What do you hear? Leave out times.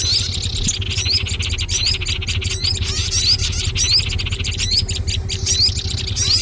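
Bird-lure recording of small songbirds: a dense, continuous chorus of high chirps and twitters.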